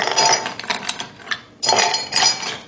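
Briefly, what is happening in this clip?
Ice cubes clinking against glass as they are taken from a glass bowl and dropped into a tall drinking glass.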